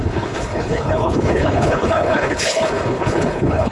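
Strong lodos storm wind blowing over the microphone and shaking market-stall awnings, a steady noisy rush without a break.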